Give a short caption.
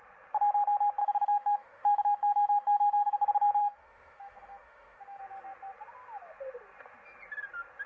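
Homebuilt superheterodyne receiver being tuned slowly across the 80-metre amateur band over a band of receiver hiss.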